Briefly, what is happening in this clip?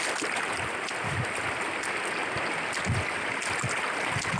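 Shallow river water running over pebbles.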